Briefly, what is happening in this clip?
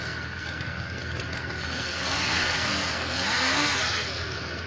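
Pickup truck's engine working under load while towing a fifth-wheel travel trailer slowly up a rocky trail, with tyres rolling over loose rock.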